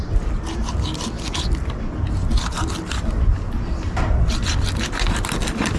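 Kitchen knife cutting through raw rabbit meat on a plastic cutting tray: a run of crisp scrapes and small crunchy clicks, thickest in the second half, over a low rumble.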